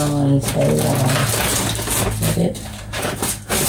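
A person's low, held hum with a few short handling noises.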